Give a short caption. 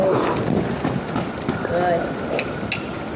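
Hoofbeats of a young warmblood mare trotting on an arena's sand footing.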